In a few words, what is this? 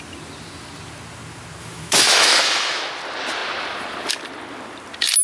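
rifle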